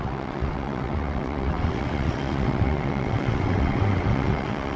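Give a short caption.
City street ambience: a steady rumble of road traffic with no vehicle close by.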